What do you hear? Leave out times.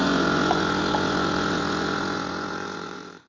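Saito FA-62 four-stroke glow engine on a model plane running close by.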